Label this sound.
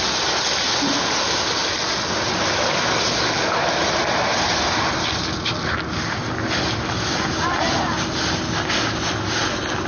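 plastic flakes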